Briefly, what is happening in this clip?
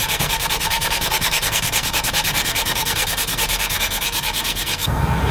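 Hand wet-sanding with 220-grit sandpaper, rubbing wipe-on polyurethane into the finger joints of a wooden box.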